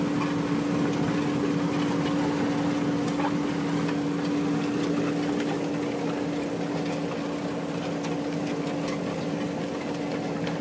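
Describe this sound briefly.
Fendt tractor pulling a Sumo Trio cultivator with a pneumatic seeder through stubble at work: a steady engine and machinery hum over a continuous rush of soil and straw through the tines and packer roller.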